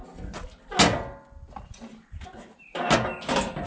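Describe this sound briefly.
Hand tools and loose sheet-metal panels on a Ford 4600 tractor clanking, knocking and rattling as the panels are taken off, some knocks ringing briefly.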